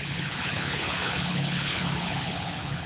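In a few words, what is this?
road traffic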